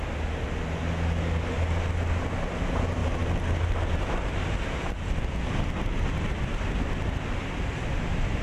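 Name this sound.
rain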